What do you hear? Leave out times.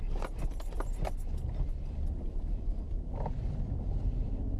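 Off-road vehicle driving over rough sand and dirt track: a steady low rumble of engine and tyres, with scattered rattles and knocks from the bouncing vehicle.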